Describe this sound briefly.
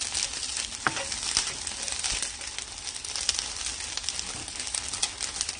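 Dried anchovies (dilis) frying in a wok in their own oil, with no oil added: a steady sizzle full of small crackling pops. A wooden spatula scrapes and stirs the little fish around the pan.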